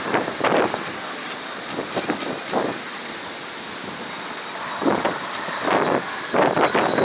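Wind gusting against a phone microphone high on an open tower: a rushing noise that comes in surges, easing off in the middle and picking up again over the last few seconds.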